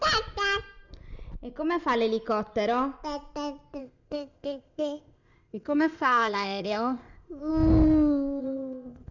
Paolo VI TA, Italia - Le mie prime parole
elicottero... aereo.... mamma, papà, nonna e nonno... e Daaaaa!